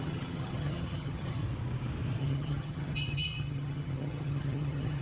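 Busy bazaar street noise: a steady low rumble of traffic, with a brief high-pitched two-note horn toot about three seconds in.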